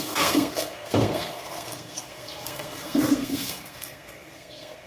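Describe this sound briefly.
Water poured from a small plastic measuring cup into an aluminium rice-cooker pot of uncooked rice, splashing in short bursts.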